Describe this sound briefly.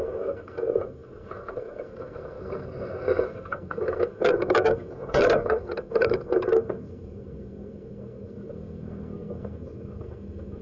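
Zebra dove (perkutut) cooing close to the microphone in repeated bursts of short coos, with several sharp knocks between them.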